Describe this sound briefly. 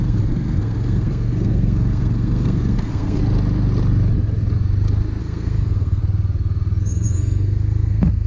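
Motorcycle engine running at a steady speed while riding, under a constant rush of wind and road noise.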